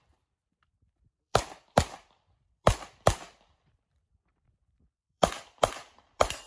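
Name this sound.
pistol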